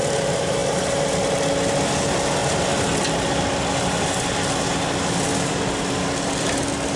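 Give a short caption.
Bobcat tracked skid steer with a hydraulic brush cutter mowing tall weeds and grass, its engine and cutter running steadily with a constant hum.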